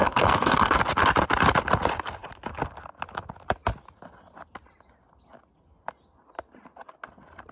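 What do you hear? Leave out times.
Thin, cracked clear plastic bucket with a stone inside being handled and rattled, crinkling and crackling.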